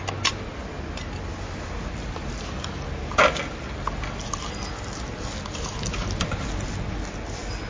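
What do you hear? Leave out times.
Wet cat food being tipped from a tin can onto a plastic plate.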